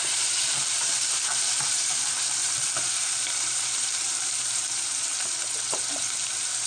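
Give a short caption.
Pieces of meat and bacon sizzling steadily as they fry in a pot. A wooden spoon stirs them, knocking lightly against the pot now and then.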